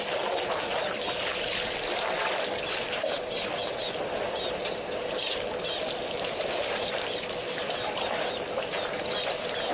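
Elephants drinking at a waterhole: a patter of small splashes and trickles as trunks draw up and pour water, over a faint steady hum.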